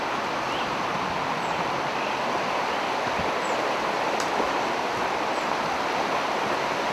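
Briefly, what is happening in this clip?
Steady rushing of river rapids, an even wash of water noise.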